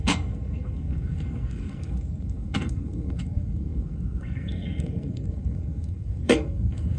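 Wood campfire crackling with scattered sharp pops, the loudest about two-thirds of the way through, over a steady low rumble. About halfway through there is a brief trickle of hot water being poured from a kettle into a cup.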